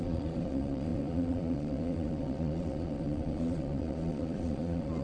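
Steady low hum of supermarket freezer cabinets, with a few steady tones over a low rumble.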